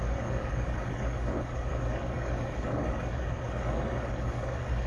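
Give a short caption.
Oxy-acetylene torch flame hissing steadily while brazing a copper line joint onto a Danfoss thermostatic expansion valve, over a low steady hum.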